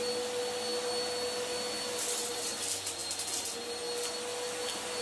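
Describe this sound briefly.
Bissell upright vacuum cleaner running on carpet, a steady motor hum with a high whine.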